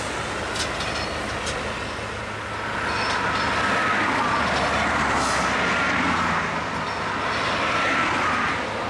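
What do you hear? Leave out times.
Rail maintenance machinery running: a steady diesel engine hum.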